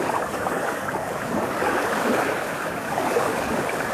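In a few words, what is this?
ocean waves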